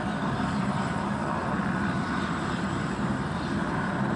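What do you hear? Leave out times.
Airbus H125 (AS350 B2) helicopter running on the ground before lift-off. Its Turbomeca Arriel 1D1 turboshaft and spinning main and tail rotors make a steady sound.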